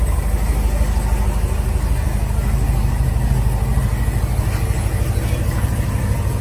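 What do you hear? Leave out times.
Chevrolet Camaro ZL1's supercharged V8 idling steadily.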